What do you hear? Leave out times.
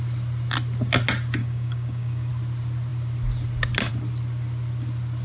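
A dust-removal sticker pressed onto and lifted off an iPhone's glass screen, giving about seven sharp little clicks in small irregular groups. A steady low hum lies underneath.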